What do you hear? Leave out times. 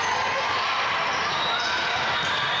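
Steady hubbub of a busy indoor volleyball hall: many voices at once, with scattered sharp volleyball hits and bounces on the courts.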